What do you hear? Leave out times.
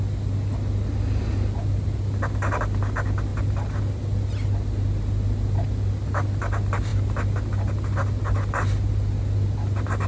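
Pen tip scratching on paper as Chinese characters are handwritten, in quick runs of short strokes with brief pauses between them, over a steady low hum.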